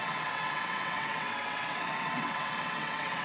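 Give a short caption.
Variable-speed rotary polisher with a wool bonnet buffing polish into aluminum, running steadily. The motor whine wavers slightly in pitch. This is the wool-pad polishing step that smooths out scratches after the cutting wheel.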